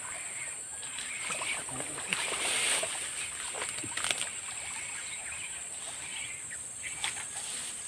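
Steady high-pitched insect chirring, with faint clicks and rustles as a fishing rod and reel are handled and cast; a slightly louder rustle about two and a half seconds in.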